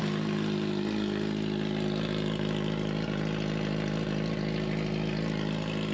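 Kawasaki Z900 inline-four engine idling steadily with its silencer removed: a loud, even open-pipe exhaust note.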